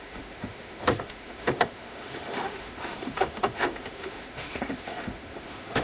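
Irregular clicks and knocks from a camcorder being handled inside a truck cab, over a low, steady background. The loudest knocks come near the end.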